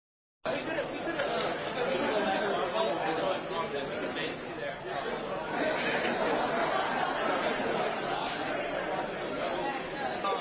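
Chatter of many people talking at once in a large hall, starting abruptly just under half a second in after silence.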